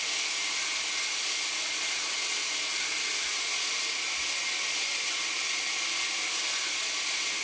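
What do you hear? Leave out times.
Band sawmill running with its blade cutting through a large timber log: a steady, high hiss that does not change.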